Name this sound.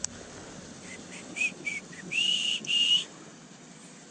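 whistle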